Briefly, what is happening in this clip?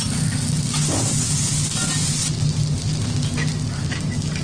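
Food sizzling and frying on a teppanyaki griddle, with metal spatulas scraping and now and then clicking against the iron plate, over a steady low hum.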